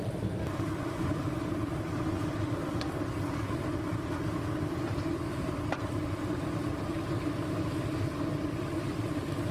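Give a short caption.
Green chillies deep-frying in a large wok of hot oil, sizzling, over the steady roar of a gas burner.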